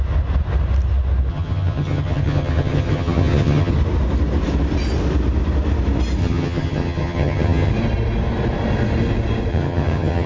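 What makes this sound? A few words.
freight train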